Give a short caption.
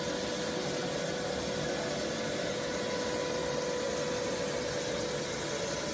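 Biodegradable blown-film extrusion line running: a steady machine drone with a constant hum over an even hiss.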